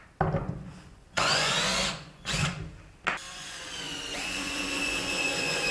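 A brushless 48 V cordless drill/driver runs in several short bursts, backing screws out of a wooden board. It then makes one continuous run of about three seconds driving a screw into the end of the board, the steady whine growing louder as the screw goes in.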